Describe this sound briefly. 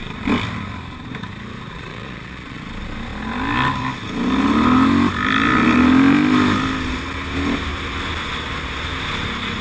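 KTM dirt bike engine running along a trail.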